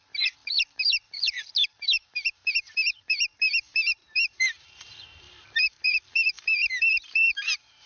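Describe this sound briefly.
Ospreys calling at the nest.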